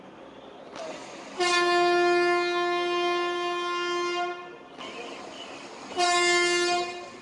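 Train horn sounding twice: a long blast of about three seconds, then a short blast of about a second, over a steady low background noise.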